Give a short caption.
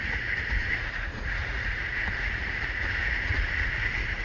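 Wind buffeting the camera microphone in a steady low rumble while a windsurf board planes over chop.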